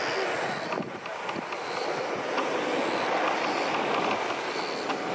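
Jet engine noise from an Airbus A320neo's Pratt & Whitney geared turbofans as it climbs away after takeoff: a steady, distant rushing sound.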